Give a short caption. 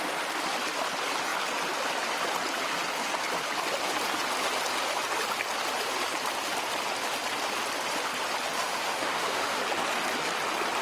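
Shallow stream water flowing over rocks: a steady, unbroken rush of water.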